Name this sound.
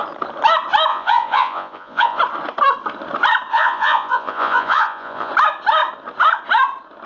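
dog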